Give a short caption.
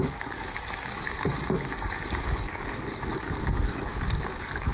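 Seafood in a steaming wok of sauce sizzling with a steady hiss, with a few short sharp knocks.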